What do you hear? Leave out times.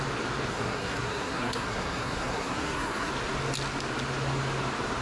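Steady rush of flowing river water with a low, even hum underneath, broken by a few sharp clicks.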